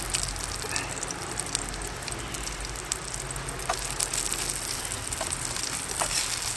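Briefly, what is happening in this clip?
Caramelised onions sizzling in an MSR frying pan over a Trangia alcohol stove that is running too hot, with a few clicks and scrapes of a utensil against the pan as the onions are scooped out.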